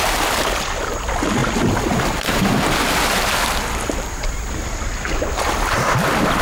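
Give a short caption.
Water splashing and sloshing as crocodiles thrash and move through a shallow pool, with a few sharper splashes along the way.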